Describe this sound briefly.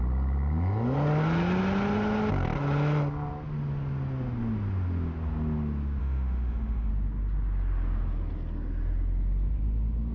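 2019 Volvo V40 T5's 2.0-litre turbocharged four-cylinder heard at the tail through a Polestar exhaust while driving.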